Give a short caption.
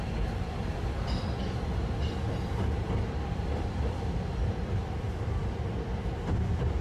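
Hankyu 1000 series electric train heard from on board, running on the line.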